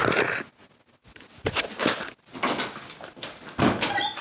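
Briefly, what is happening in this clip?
Handling noise from a phone being picked up and carried: a series of separate knocks and clunks.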